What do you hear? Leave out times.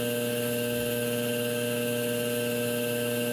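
Electric potter's wheel running at a steady speed, its motor giving a constant hum with a higher whine over it.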